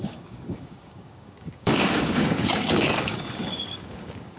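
Aerial fireworks shells going off at close range. One sharp bang comes about two seconds in, then two more in quick succession a second later, each echoing away slowly.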